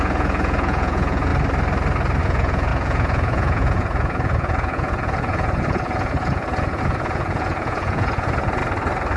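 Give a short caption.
Diesel tractor engine running steadily while it pulls a tine cultivator through the soil.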